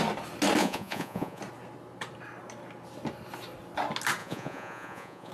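Irregular sharp clicks and knocks of metal rifle parts being worked by hand as a part is taken off an AR-15 rifle. The loudest come about half a second in and about three and a half seconds in.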